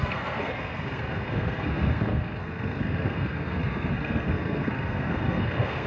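Suzuki motorcycle riding at road speed: the engine running steadily under heavy wind buffeting on the microphone.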